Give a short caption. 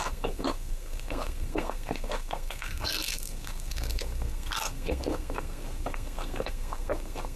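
Close-up bites into and chewing of a crisp croissant waffle (croffle) topped with whipped cream and chocolate: crackly chewing, broken by a handful of louder crunches.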